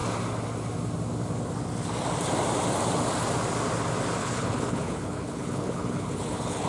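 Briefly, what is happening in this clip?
Wind buffeting the microphone and waves washing at the water's edge.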